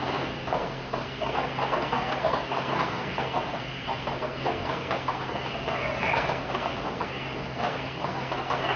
Woody House, 埔里鎮桃米里 - Inside the restaurant
Rainy Day, Inside the restaurant, Frog calls
Zoom H2n MS+XY